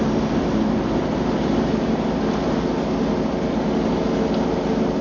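The lake freighter ALGORAIL's diesel engine running steadily while the ship lies stopped in the lock. It is a low, even hum with a few steady tones over it.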